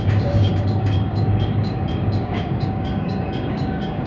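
Inside a train's driver's cab as the train creeps slowly up to a standing train for coupling: a steady low running hum with a constant mid-pitched tone, and a faint regular ticking about two and a half times a second.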